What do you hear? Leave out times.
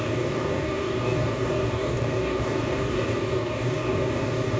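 Electric blower fan of a homemade hybrid wood and waste-oil stove running, a steady hum with a few constant tones.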